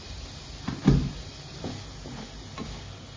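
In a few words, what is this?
frying pan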